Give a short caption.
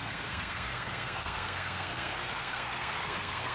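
Water splashing from a small stone courtyard fountain.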